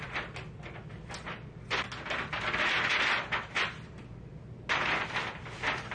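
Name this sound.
plastic mailer rustling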